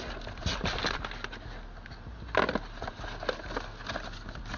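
Cardboard boxes being handled and set down: scattered knocks and scrapes, with one sharper knock about two and a half seconds in.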